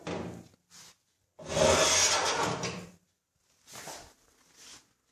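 Metal storage drawer beneath a Bosch gas cooker's oven sliding open on its runners. A couple of short knocks and rubs lead into one long, loud slide about one and a half seconds in, followed by two fainter rubs.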